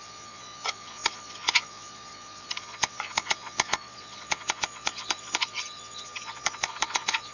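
Pneumatic nailer firing brads into a 1/4-inch luan back panel on a plywood cabinet: about twenty sharp shots, many in quick runs of several a second, from about half a second in until shortly before the end.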